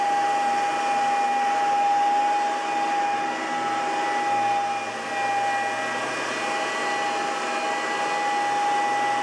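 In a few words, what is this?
vacuum cleaner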